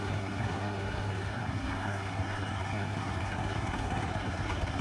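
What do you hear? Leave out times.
Single-cylinder diesel engine of a Kubota ZT120 two-wheel walking tractor running steadily under load as it pulls a wooden trailer carrying three men. It gives one unbroken low engine note throughout.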